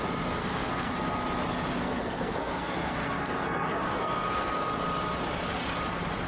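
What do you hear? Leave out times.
Steady engine-like running noise that holds level throughout, with a faint murmur of voices.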